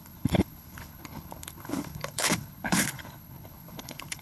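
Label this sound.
packing tape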